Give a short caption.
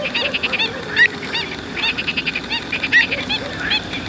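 Pied avocets calling.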